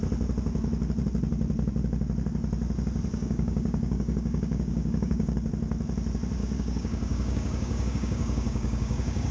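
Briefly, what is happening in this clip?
Can-Am ATV's V-twin engine running at trail speed.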